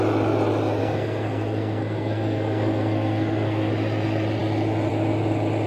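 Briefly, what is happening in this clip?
Petrol-fuelled blower machine of a thermite-welding preheater running steadily, a continuous engine drone, as it heats the rail ends in the mould before the thermite is poured.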